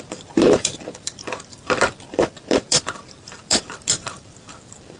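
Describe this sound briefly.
Close-miked eating.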